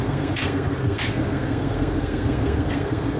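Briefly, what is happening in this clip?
A steady engine drone, like a motor running at idle.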